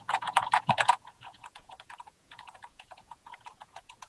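Typing on a computer keyboard: a quick, louder run of keystrokes about a second in, then lighter, scattered keystrokes.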